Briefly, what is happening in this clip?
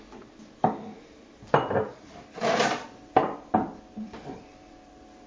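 Glass espresso cups and a stainless steel milk pitcher being picked up and set down on an espresso machine's drip tray and a wooden counter: a run of about six clinks and knocks with a short scrape among them.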